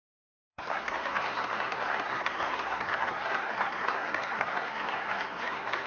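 Silence, then an audience's applause cuts in abruptly about half a second in and carries on steadily: many hands clapping together in a large assembly hall.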